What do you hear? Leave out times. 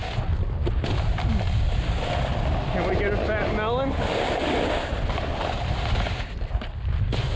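Wind rushing over a body-mounted action camera's microphone while a snowboard slides and scrapes over slushy spring snow at speed.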